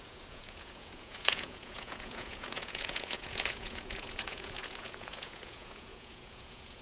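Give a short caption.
Chicken, peppers and onions sizzling on a hot Blackstone flat-top griddle: a steady crackling hiss.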